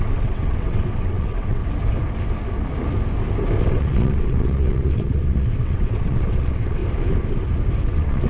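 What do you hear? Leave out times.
Steady low rumble of wind and road vibration on an action camera's microphone as a bicycle rolls along an asphalt road.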